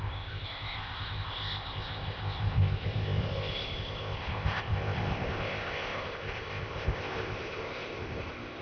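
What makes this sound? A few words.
airplane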